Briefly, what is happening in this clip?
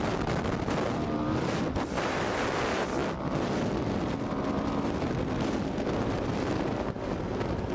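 Suzuki DR-Z400SM's single-cylinder four-stroke engine accelerating hard, its pitch rising as the revs climb through the gears.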